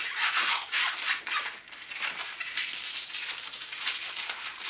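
Latex modelling balloon rubbing and squeaking under the fingers as it is squeezed and twisted into a pinch twist, a dense run of short scratchy strokes.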